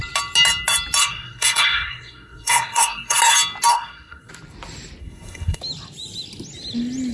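Metal spoon clinking against stainless steel plates and a steel frying pan as egg is served out, each strike ringing briefly. The clinks come in quick clusters through the first four seconds, then stop.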